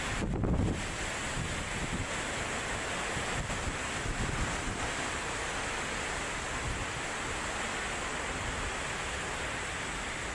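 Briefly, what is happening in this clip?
Typhoon-force wind and rain rushing through palm and banana trees in a dense, steady noise.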